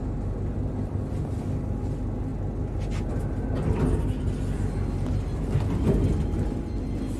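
Passenger lift travelling between floors: a steady low hum inside the cabin, with a few faint clicks.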